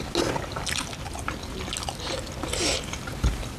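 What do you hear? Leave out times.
Eating sounds of two people at a meal of rice and curry: wet chewing and mouth clicks, with a spoon clinking and scraping against plates and bowls, in short irregular clicks throughout.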